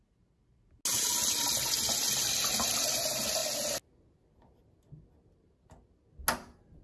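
Tap water running hard into a stainless steel pot for about three seconds, starting and stopping abruptly. Then, near the end, a sharp click and a few smaller clicks as a stove's control knob is turned.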